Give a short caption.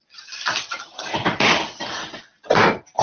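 Packaging of a mailed package rustling and crinkling as it is handled and opened by hand, with several sharp taps and clicks at uneven intervals.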